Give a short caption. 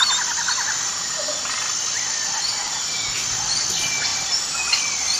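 Birds calling in a nature soundscape: repeated short rapid trills and whistled notes.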